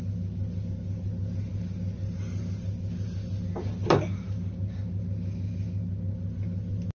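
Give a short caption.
Steady low mechanical hum at a constant pitch.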